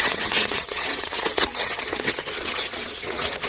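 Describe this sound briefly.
An action figure's packaging being opened by hand: constant crinkling and crackling of plastic wrap.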